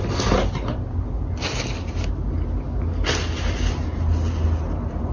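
Paper burger wrapper rustling and crinkling as it is handled, in a few short, faint bursts.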